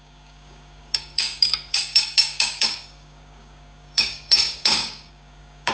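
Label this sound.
hammer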